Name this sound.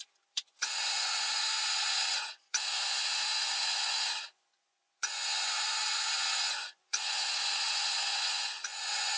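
lathe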